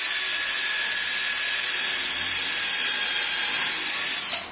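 Cordless drill running at a steady speed, its bit pressed into the edge of a laminated cabinet panel, then stopping suddenly near the end.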